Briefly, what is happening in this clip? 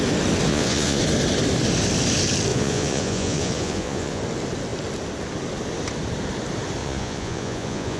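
Waves breaking and washing over a rocky shore, with wind buffeting the microphone.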